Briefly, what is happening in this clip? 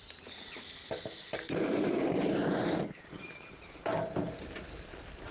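Handheld gas blowtorch lighting a wood-wool firelighter under charcoal briquettes: a few sharp clicks.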